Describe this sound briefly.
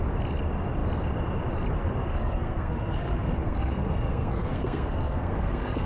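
Crickets chirping.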